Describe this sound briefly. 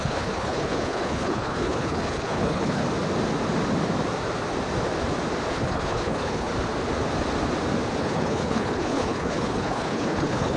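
Whitewater rapid rushing steadily over a rocky river drop.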